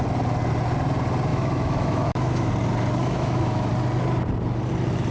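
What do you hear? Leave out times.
ATV engines running at a steady cruise.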